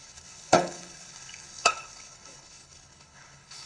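Metal tongs clink twice, about a second apart, against a wire grill stand as chicken pieces are arranged on it over a charcoal and gas flame, under a faint steady sizzle.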